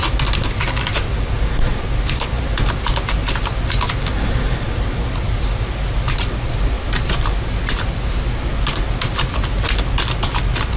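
Typing on a computer keyboard: quick runs of keystroke clicks in irregular bursts, with brief pauses between them.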